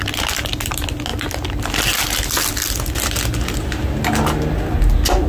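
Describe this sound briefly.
Plastic bun wrappers and aluminium foil crinkling and tearing as hands unwrap buns and wrap them in foil.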